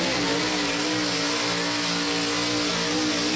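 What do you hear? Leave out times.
Square-body Chevrolet 4x4 pickup engine held at high revs under heavy load while the truck drags a weight sled down the pull track. The engine note stays steady with slight wavers.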